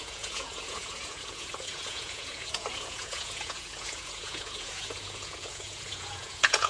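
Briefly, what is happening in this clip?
Water sloshing and trickling in basins as dishes are washed by hand, with frequent small clinks and knocks of bowls and utensils.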